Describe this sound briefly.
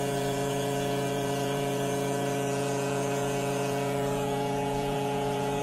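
Small electric oil-extraction pump running steadily with an even hum, sucking used engine oil out of the engine through a hose into a canister.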